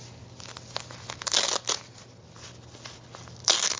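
Velcro fastener tabs on a small fabric dog diaper being peeled open, giving two short tearing rasps, one about one and a half seconds in and one near the end, with soft fabric rustling between them.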